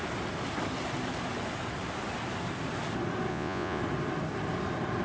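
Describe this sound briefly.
Steady outdoor rushing noise of wind and water.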